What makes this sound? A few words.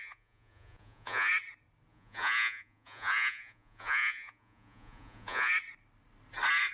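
duck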